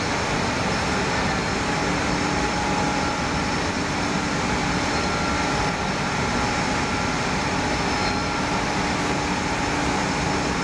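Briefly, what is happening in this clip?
A line of cotton waste recycling machines running, their electric motors and belt and chain drives giving a loud, steady industrial noise with a few faint steady hums on top.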